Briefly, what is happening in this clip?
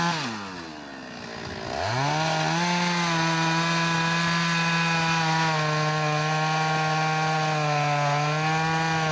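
Shindaiwa 757 two-stroke chainsaw running at full throttle while cutting through a large log, its engine speed repeatedly sagging under load as the chain bites and recovering.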